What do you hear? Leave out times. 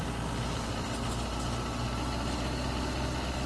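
Sport motorcycle engine running steadily at low town speed, a constant low hum under wind and road noise on the microphone.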